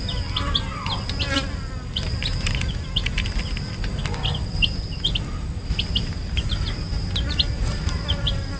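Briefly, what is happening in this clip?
Domestic chicken chicks peeping: a steady stream of short, high, downward-sliding chirps, several overlapping. A few lower, fuller calls come in now and then.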